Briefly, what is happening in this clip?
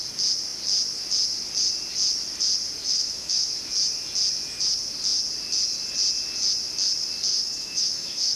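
Insects calling in the forest.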